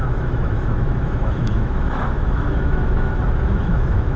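Steady engine and tyre rumble of a moving car, heard from inside the cabin by a windscreen dashcam. A short tick sounds about one and a half seconds in.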